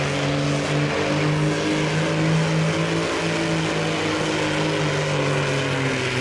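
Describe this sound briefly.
John Deere 4430 Classic Super Stock pulling tractor's turbocharged diesel engine running hard under full load as it pulls the sled down the track.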